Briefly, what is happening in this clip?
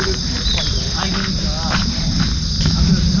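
A steady, high chorus of insects shrilling in the woods, with footsteps on the trail underneath.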